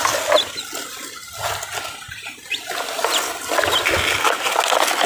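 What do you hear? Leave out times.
Short bird calls repeating in the background.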